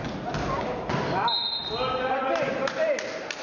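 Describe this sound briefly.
Basketball bouncing on a hardwood gym floor during play, with players' and spectators' voices and shouts echoing in a large hall.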